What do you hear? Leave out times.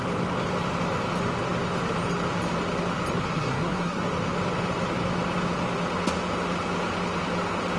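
Fire engine and ambulance engines idling steadily, a constant low hum.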